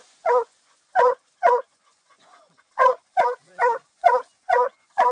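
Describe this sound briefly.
Dog barking up a tree while treeing, baying at an animal it has chased up there.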